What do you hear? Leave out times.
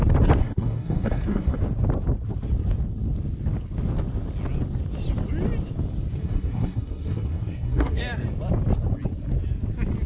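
Wind buffeting the microphone in a steady, fluctuating low rumble, with faint voices now and then.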